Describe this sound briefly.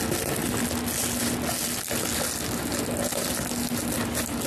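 Clear plastic wrap crinkling and crackling continuously as it is handled and cut open with scissors, with many sharp clicks and snaps. A faint steady hum runs underneath.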